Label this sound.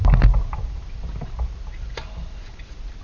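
tennis ball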